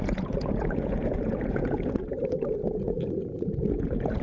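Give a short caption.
Water against a small camera.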